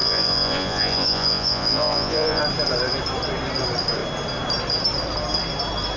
chome asakusa, tokyo - wind bells
Tokyo, Japan